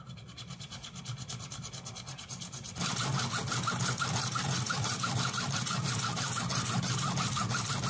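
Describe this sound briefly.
Hand hacksaw cutting through a brass crankshaft part for a small Stirling engine, with rapid back-and-forth strokes.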